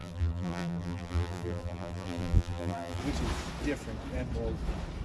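Dragon's Mouth Spring, a hot spring in a steaming cave: water sloshing and splashing around inside with an irregular low rumble, and one sharp thump about two seconds in.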